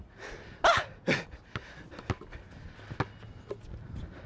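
Basketball bouncing on a hard outdoor court as a player dribbles: a series of sharp, separate knocks about half a second to a second apart, the loudest about a second in.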